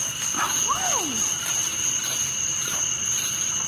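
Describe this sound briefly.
Night insect chorus of crickets and other insects trilling steadily at two high pitches, with a faster pulsing above them.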